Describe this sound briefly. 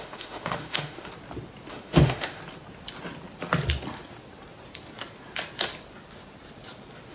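Irregular clicks, taps and a few louder dull knocks as a durian husk is handled and pried apart to get the flesh out.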